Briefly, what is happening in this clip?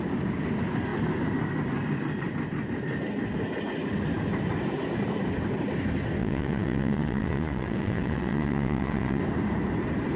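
Freight cars (tank cars, covered hoppers and gondolas) rolling past, a loud steady rumble of steel wheels on rail with a faint steady ringing tone above it.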